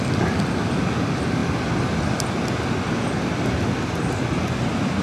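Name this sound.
action figure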